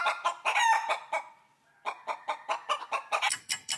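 Hen clucking, a quick run of short clucks with a drawn-out call about a second in. After a short pause comes rapid, even ticking at about six ticks a second, louder from about three seconds in.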